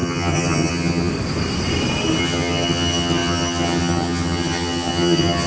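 Tropical forest ambience: a steady low rumble with faint, thin, steady high-pitched tones over it.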